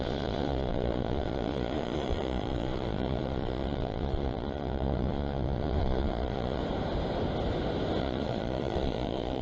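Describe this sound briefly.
Surf breaking and washing against sea rocks, a steady rushing noise, with wind buffeting the microphone.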